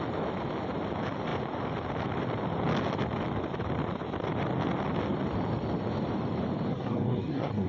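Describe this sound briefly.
Loud, steady rush of wind buffeting the microphone from a vehicle moving at speed on a highway, mixed with the vehicle's road noise.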